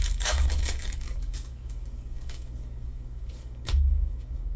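Glossy Topps Chrome Formula 1 trading cards being flicked and slid one behind another in the hands. There is a quick run of crisp clicks and scrapes at first, then a few spaced flicks, and a sharper snap with a low knock about four seconds in.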